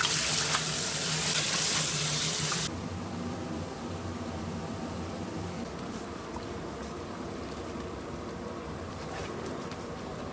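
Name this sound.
tap water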